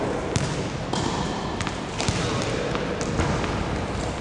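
Tennis rally in a large indoor sports hall: sharp knocks of the ball off the rackets and the hard court floor, several spread out over a few seconds.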